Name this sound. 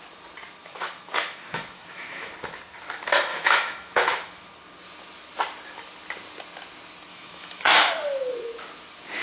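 Doppler radar audio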